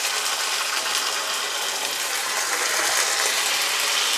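Tomato paste and spiced onion masala sizzling steadily in hot oil in a pan, with a fine crackle. It gets louder over the last couple of seconds as a little water is poured in.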